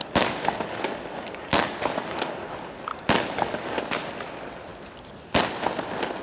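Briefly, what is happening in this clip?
Fireworks going off in quick succession.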